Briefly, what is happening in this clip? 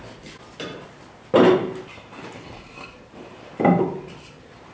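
Sticks of kindling being loaded into the cast-iron firebox of a Kalamazoo wood cook stove: a series of irregular wooden clunks and clatters as the sticks knock against each other and the iron.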